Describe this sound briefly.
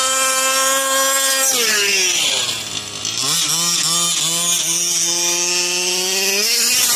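Rovan LT305 RC truck's small two-stroke petrol engine revving up and down as it drives, its pitch rising and falling with the throttle.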